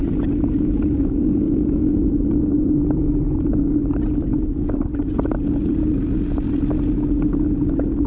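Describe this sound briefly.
Steady rumble of wind and road noise on a bicycle-mounted camera's microphone while riding, with a steady hum over it and scattered faint ticks from bumps.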